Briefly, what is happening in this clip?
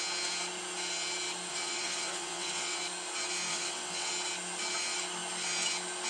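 Taft-Peirce surface grinder running with a steady motor and spindle hum while its wheel grinds the steel jaws of a Bridgeport vise.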